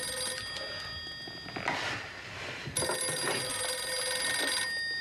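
Rotary desk telephone's bell ringing twice: the first ring dies away about one and a half seconds in, and the second starts about a second later. The second ring is cut short near the end by a clunk as the handset is lifted.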